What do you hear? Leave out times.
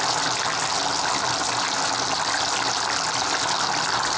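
Thick curry gravy boiling hard in a steel pot: a steady bubbling with many small pops.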